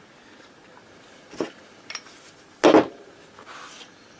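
A few knocks and clicks of hand tools and metal engine parts being handled on a wooden workbench, the loudest a sharp knock about three seconds in, followed by a short faint scrape.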